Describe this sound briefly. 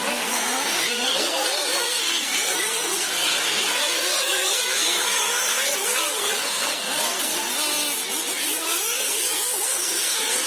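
Several radio-controlled off-road buggies racing at once, their small high-revving motors whining and constantly rising and falling in pitch as they accelerate and brake around the track.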